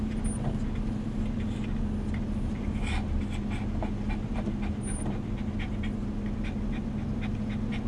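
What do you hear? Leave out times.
Inside a car's cabin while driving.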